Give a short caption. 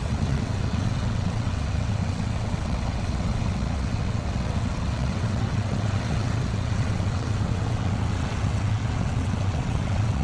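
A single Rolls-Royce Merlin V12 piston engine on an Avro Lancaster bomber running steadily on the ground, a deep, even rumble with no change in speed.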